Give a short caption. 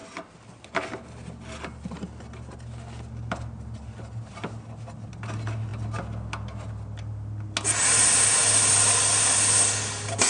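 Plasma cutter cutting through rusted exhaust studs. Scattered clicks and knocks as the torch is worked into position.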